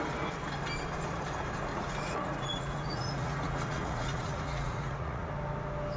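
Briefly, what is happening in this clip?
Hitachi 245 hydraulic excavator's diesel engine running under working load.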